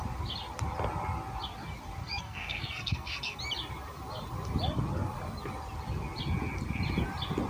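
Birds chirping: short high calls, a quick cluster of them about two to three seconds in, then scattered single chirps, over a low outdoor rumble.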